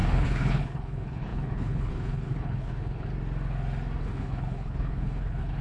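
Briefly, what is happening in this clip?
A small engine running steadily at an even speed, a low drone.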